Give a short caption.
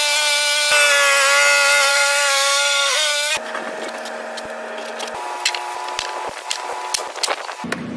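Portable bandsaw sawmill running through a cut: a steady, high-pitched mosquito-like whine, shifting slightly in pitch between a few short stretches.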